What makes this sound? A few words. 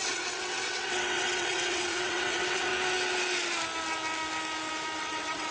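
blender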